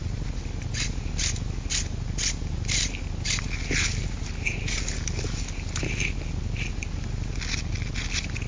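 Footsteps crunching through dry leaf litter and twigs, about two steps a second for a few seconds, then scattered rustles and snaps as the wearer settles, over a steady low rumble.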